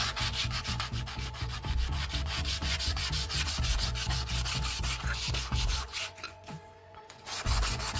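Sandpaper rubbed by hand in quick back-and-forth strokes along a wooden hammer handle, with a short pause a little past the middle.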